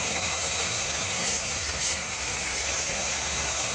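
Borewell drilling rig running steadily while it drills, its machinery giving a constant low hum and noise, with two brief hissing bursts about one and a half and two seconds in.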